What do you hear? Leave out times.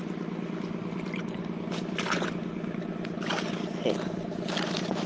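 A steady low motor drone.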